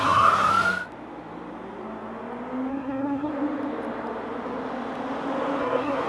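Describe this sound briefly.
Porsche 911 GT2 RS twin-turbo flat-six sports cars accelerating hard past one after another, the engine note swelling as each approaches and fading as it goes by. One pass has its pitch climbing steeply under acceleration before cutting off suddenly, and the sound changes abruptly several times where separate passes are joined.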